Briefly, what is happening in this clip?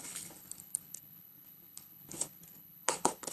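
Cardboard parcel in plastic wrap being torn open by hand: crinkling plastic and ripping tape and cardboard.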